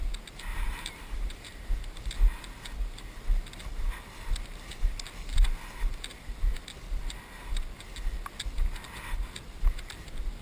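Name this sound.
footsteps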